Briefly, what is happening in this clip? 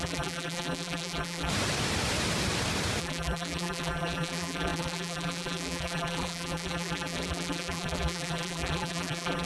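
Steady, unbroken rush of water from a waterfall's cascades.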